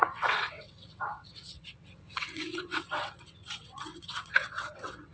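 Hands fitting the rolling cloth onto a cigarette-rolling machine's frame: scattered rustles, scrapes and small clicks as the sheet is handled, the sharpest just at the start, over a faint steady low hum.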